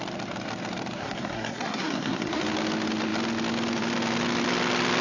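The mini tractor puller's eight-cylinder Chevrolet engine running at the start line. From about two seconds in there is a steady hum that rises slightly in pitch and grows slowly louder.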